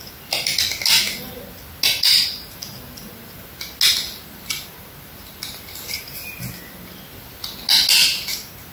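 A carving knife slicing short cuts into a green branch's wood, a series of quiet, crisp scraping strokes every second or so, some in quick pairs.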